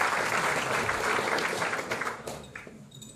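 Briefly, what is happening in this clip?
An audience applauding.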